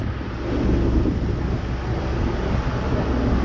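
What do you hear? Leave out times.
Passenger boat under way: its engine runs with a steady low drone, water rushes and splashes along the hull, and wind buffets the microphone.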